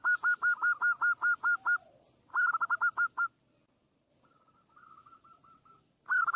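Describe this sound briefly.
Zebra doves cooing: a string of short, soft phrases broken by loud runs of rapid staccato coos, the longest a run of about fifteen notes.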